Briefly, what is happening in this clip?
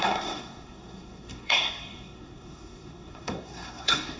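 Metal ladle scraping and clinking against an enamelled pot and a ceramic bowl as soup is ladled out.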